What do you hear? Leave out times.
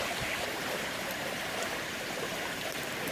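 Steady rushing of a small stream.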